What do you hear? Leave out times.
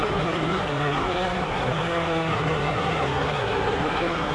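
Speedway motorcycle engine heard loud from an onboard camera on the bike: held at high, steady revs.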